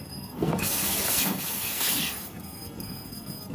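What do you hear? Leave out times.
Fiber 1530 fiber laser cutting machine running over sheet steel.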